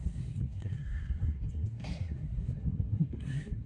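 Steady low wind rumble on the microphone, with a few faint brief sounds over it.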